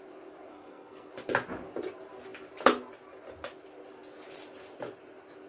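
Hard plastic motorcycle helmet being handled by hand: a handful of irregular knocks and clicks, the loudest about three seconds in, over a faint steady hum.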